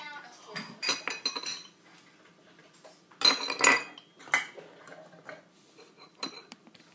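Metal spoon clinking and scraping against a glass mixing bowl as yogurt is spooned in, in several short bursts, the loudest about three seconds in.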